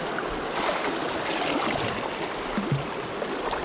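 Sea water washing and gurgling around shoreline rocks in a steady wash, with a few small gurgles through the middle, as swell comes in over the rocks.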